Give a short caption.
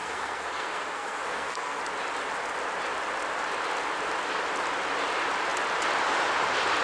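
PKP Pt47 2-8-2 steam locomotive working a train toward the listener.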